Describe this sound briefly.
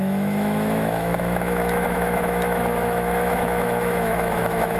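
Kawasaki Ninja 650's parallel-twin engine under hard riding on a racetrack, its pitch rising and falling with the throttle and gear changes.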